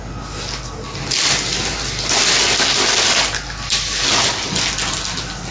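Embroidered fabric lace trim rustling as it is handled and moved across a table, in several short bursts, with one sharp tap just before the middle.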